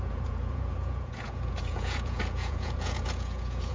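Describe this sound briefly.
Soft scratching and rustling of paper being marked with a pen and handled.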